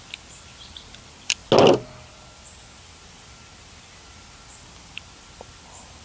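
One short, sharp noise about two seconds in as carburetor parts and hand tools are handled on a workbench, with a few faint small clicks later on.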